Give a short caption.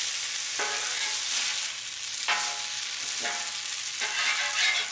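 Hash browns sizzling on a Royal Gourmet 36-inch flat-top griddle while a metal spatula scrapes across the steel plate in repeated strokes. Several strokes carry a squealing metallic ring.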